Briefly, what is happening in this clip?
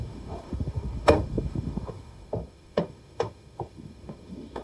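A meat cleaver chopping through raw pork ribs on a wooden board.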